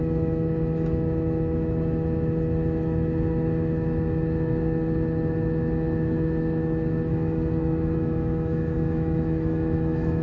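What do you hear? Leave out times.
Steady drone of an airliner's turbofan engines heard inside the passenger cabin: a hum of several fixed tones over an even rushing noise.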